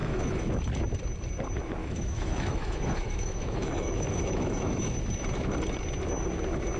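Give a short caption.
Luna X2 electric mountain bike ridden over a rough dirt trail: a continuous clatter and rattle of the bike over bumps, with tyre and wind noise and a thin steady high tone throughout.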